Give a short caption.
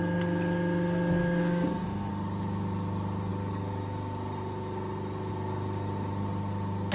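3 kW electric hydraulic hose crimping machine's motor and pump running with a steady mains hum.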